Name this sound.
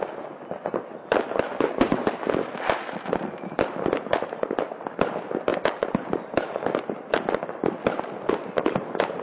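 fireworks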